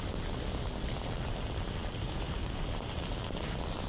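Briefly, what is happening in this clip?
Candle crackling: small irregular pops and ticks over a steady soft hiss.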